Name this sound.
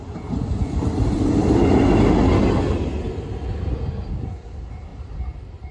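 level crossing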